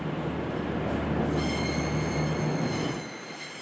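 Class 222 Meridian diesel-electric multiple unit pulling out. Its diesel engines run with a low drone that drops away about three seconds in. About one and a half seconds in, a high-pitched, many-toned wheel squeal sets in and holds.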